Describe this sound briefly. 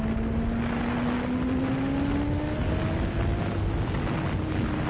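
Honda CBR650R inline-four sport bike engine and exhaust under way, the revs climbing and falling as the rider accelerates and eases off.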